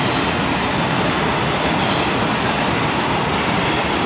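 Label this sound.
train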